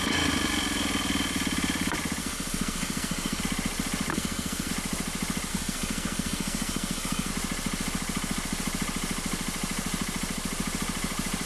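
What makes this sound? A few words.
motorcycle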